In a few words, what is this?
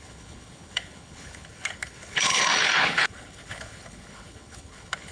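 docking station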